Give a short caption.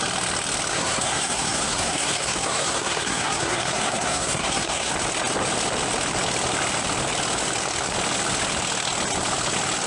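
Class 37 diesel-electric locomotive's English Electric V12 diesel engine working under load while hauling a train.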